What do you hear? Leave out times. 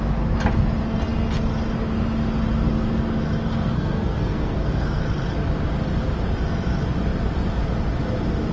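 Container gantry crane lowering a refrigerated container onto a truck trailer, over a steady engine rumble.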